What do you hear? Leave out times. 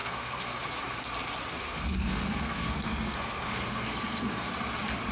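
Steady rain falling.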